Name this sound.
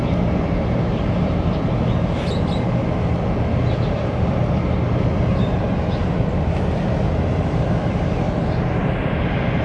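ship engine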